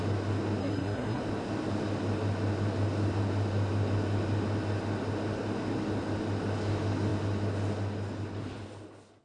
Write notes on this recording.
Recorded inside the reception hall with a Zoom h5. Recorder sitting approx 2 meters high on a ledge. Vending machine has a nice phasing hum.